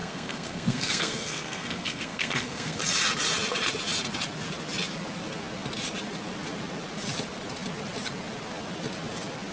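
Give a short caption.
A sheet of origami paper being handled and folded on a wooden table: scattered rustles and dry scrapes as it is slid and creased, with a few light taps.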